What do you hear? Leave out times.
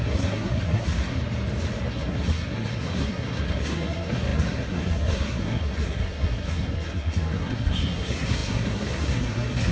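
Freight cars of a slow-moving CSX manifest train rolling past: a steady low rumble of wheels on rail with light clicking, slowly easing in level.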